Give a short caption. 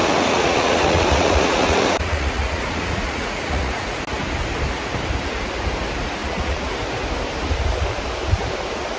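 A shallow river rushing over a stony bed, a steady wash of water, with wind buffeting the microphone in low gusts.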